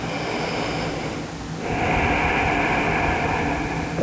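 A woman breathing faintly: a slow breath out lasting about two seconds, starting a little before halfway.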